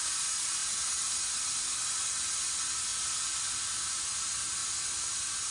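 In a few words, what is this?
train air brake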